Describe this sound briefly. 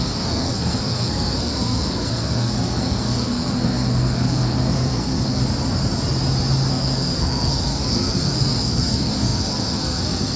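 Chorus of insects: a steady, high-pitched drone in several overlapping pitches.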